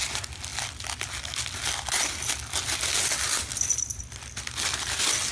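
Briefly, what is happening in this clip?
Paper crinkling and tearing in irregular rustles as a gift box is unwrapped by hand, pulling off wrapping and tissue paper, with a few louder tears scattered through.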